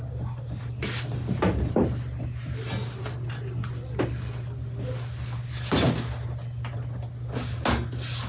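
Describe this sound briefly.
Side panel of a HYTE Y60 PC case being fitted and pressed into place: scattered clicks and knocks as it is seated on the frame, a handful of them sharp, over a steady low hum.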